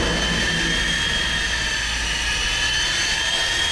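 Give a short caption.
High-pitched whine of the small electric motors of a radio-controlled model, its pitch drifting slowly up and down.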